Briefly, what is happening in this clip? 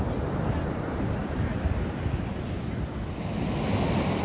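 Sea waves breaking on a pebble beach.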